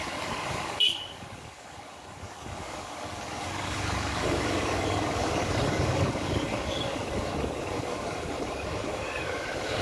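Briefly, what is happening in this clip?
Busy street traffic with vehicle horns honking over running engines.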